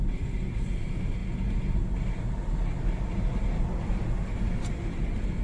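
Road and engine noise inside a moving car's cabin: a loud, steady low rumble.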